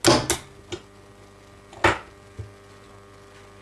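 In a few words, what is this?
contactor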